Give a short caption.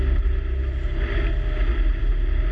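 Motorboat engine running steadily under way, a heavy low rumble with a steady hum, with wind buffeting the microphone.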